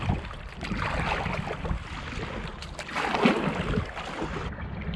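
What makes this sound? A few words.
wind and water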